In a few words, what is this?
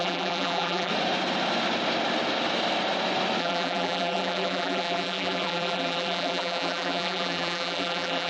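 mixer truck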